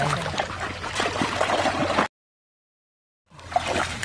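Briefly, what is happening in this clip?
Shallow river water sloshing and splashing around legs and hands, with the wet crackle of water hyacinth clumps being pulled apart by hand.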